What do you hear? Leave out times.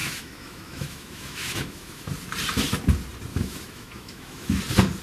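Footsteps and scuffs on the rocky floor of a narrow cave passage, with clothing and gear rustling and brushing against the rock. They come as irregular short scrapes and knocks.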